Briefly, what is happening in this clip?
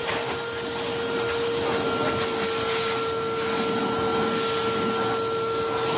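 Stainless-steel wet-and-dry vacuum cleaner running steadily, an even motor whine over a rushing hiss, as its hose nozzle sucks dust out of a car's engine bay.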